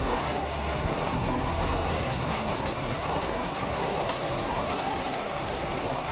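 Engine of a small vehicle running steadily while riding, mixed with road and wind noise on the microphone, with a low engine hum that swells briefly about one and a half seconds in.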